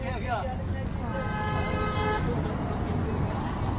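A vehicle horn sounds once for about a second, around the middle, over a steady background of traffic rumble and voices.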